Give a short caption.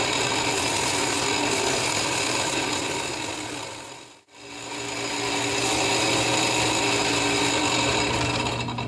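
Home-built cork lathe running steadily, a motor whir with fine sandpaper held against the spinning cork rod handle.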